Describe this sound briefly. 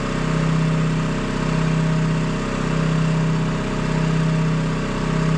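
Detroit 3-53T three-cylinder two-stroke turbo diesel running steadily.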